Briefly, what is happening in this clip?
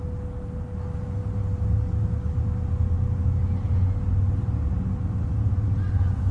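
Low, steady rumble of distant road traffic.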